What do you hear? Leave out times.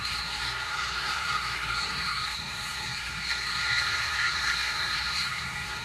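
A Phisco rotary electric shaver with three rotary heads runs as a quiet, steady whine while it is moved over a foam-lathered face and neck.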